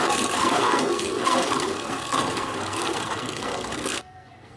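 Hasbro Beyblade Burst Sphinx S4 spinning top whirring as its tip scrapes around a clear plastic stadium floor, with a couple of sharp knocks. It is set in its more aggressive tip mode. The whir fades as the top slows, then stops suddenly about four seconds in.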